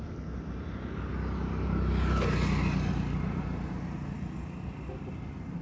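A road vehicle passing close by: its sound swells to a peak about two and a half seconds in, then fades away.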